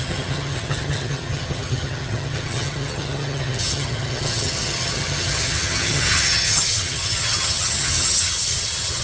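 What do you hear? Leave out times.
Loaded coal train rolling past.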